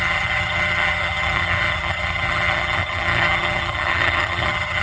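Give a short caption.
31 hp Mud Buddy Hyperdrive surface-drive mud motor running steadily at cruising speed, pushing the boat along, with water rushing past the hull.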